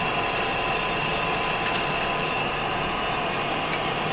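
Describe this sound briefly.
Manual metal lathe taking a heavy roughing cut in a 1045 steel bar under flood coolant at an increased feed rate: a steady machine whine over the noise of the cut, with chips breaking off the tool.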